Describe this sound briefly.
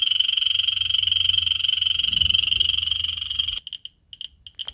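Victoreen 290 survey meter's audio speaker buzzing from a GEO-210 pancake Geiger probe held over pitchblende uranium ore. The count rate is so high that the clicks merge into one continuous buzz.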